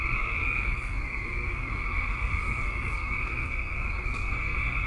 Soundscapes > Nature
AMBForst-Summer Nighttime, Gravel Hiking Trail near campsite road, Mammoth Cave National Park, crickets, frogs, distant traffic QCF Mammoth Cave KY Zoom F3 with LCT 440 Pure
Nighttime along gravel hiking trail near campsite road, Mammoth Cave National Park, KY, summertime.
crickets, field-recording, forest, nature, nighttime, woods